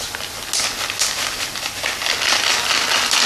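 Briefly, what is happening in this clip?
Plastic bag of shredded cheddar cheese crinkling as it is tipped and shaken out into a crock pot. A few separate sharp crackles come first.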